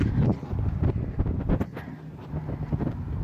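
Wind buffeting a phone microphone as its holder walks, with several sharp knocks from footsteps and handling in the first half. The rumble dies down about halfway through, leaving a faint low hum.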